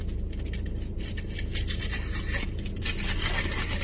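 Paper burrito wrapper crinkling and rustling in irregular bursts as it is unfolded by hand, busier in the second half, over a low steady hum.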